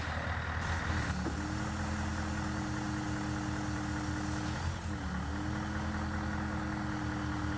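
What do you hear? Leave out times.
Scania R164 480 truck's 16-litre V8 diesel engine running as the truck drives and manoeuvres, its note rising and falling.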